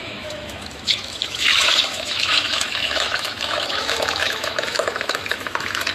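Lemon-curdled milk poured from a steel pot into a cloth-lined strainer: the whey splashing and trickling through the cloth as the paneer is strained out. A light click about a second in, then a steady splashing pour, loudest just after it starts.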